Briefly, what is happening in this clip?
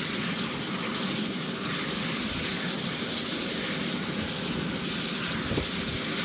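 Helicopter turboshaft engine running on the ground: a steady rushing noise with a constant high-pitched turbine whine.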